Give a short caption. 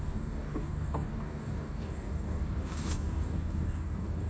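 An engine running steadily, its pitch drifting slowly up and down.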